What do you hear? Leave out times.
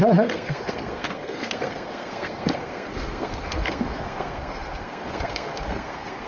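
Feet splashing through an ankle-deep, flowing mountain creek, with many scattered sharp splashes over the steady rush of the water. A short, wavering vocal cry opens it.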